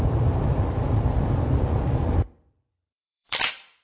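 Steady low road and engine rumble of a car driving, heard from inside, that cuts off abruptly about two and a half seconds in. After a second of silence comes a single short, sharp click-like burst that dies away quickly.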